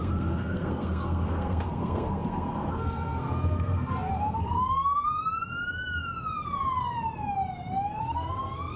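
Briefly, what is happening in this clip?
Emergency vehicle siren in a slow wail.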